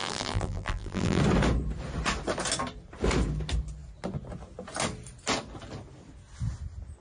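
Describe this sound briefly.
Clattering and a string of sharp knocks from a pick-up truck's roll-top load bed cover being handled and slid along its rails.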